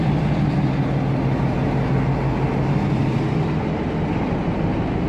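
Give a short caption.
Class 47 diesel locomotive's Sulzer twelve-cylinder engine running under power as it pulls a train of coaches away.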